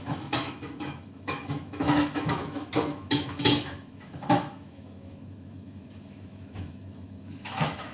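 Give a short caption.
Hands working a large heap of pizza dough on a stainless steel table.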